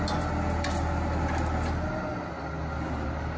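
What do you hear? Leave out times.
Heavy diesel engines of a tow truck and an excavator running steadily while an overturned excavator is lifted upright.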